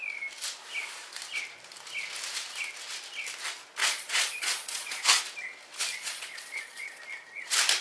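Waxed paper rustling and crackling as it is pulled from its box and torn off, loudest in bursts about four to five seconds in and again near the end. A bird chirps behind it, about two short falling chirps a second.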